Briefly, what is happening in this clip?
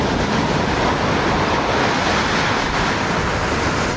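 Steady wind buffeting the microphone over the wash of surf, a dense, even rushing noise with a heavy low rumble.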